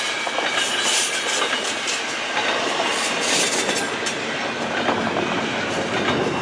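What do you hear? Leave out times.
Double-stack container cars of a long intermodal freight train rolling past close by, wheels clicking over the rail joints.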